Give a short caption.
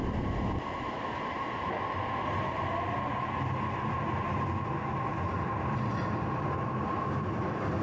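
Narita Express electric train running: inside the carriage, a steady low rumble with wheel clicks over the rail joints.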